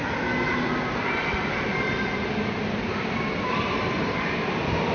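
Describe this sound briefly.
Steady rumbling din of a large indoor play hall.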